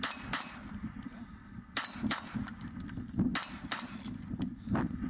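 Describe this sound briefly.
9mm pistol shots fired in quick strings of two to four, each hit answered by the high ringing of steel dueling-tree paddles and spinner plates.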